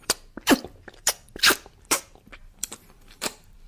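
Close-miked wet mouth sounds: lips smacking and fingers being sucked at the mouth, about seven sharp pops spaced irregularly, two of them much louder than the rest.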